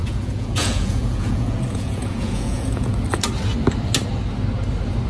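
Steady low hum inside a Sydney Metro train standing at a station platform, with a few sharp clicks and taps around the middle.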